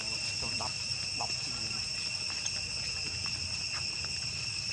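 Steady, unbroken high-pitched drone of insects, with a few faint short voices or calls in the background.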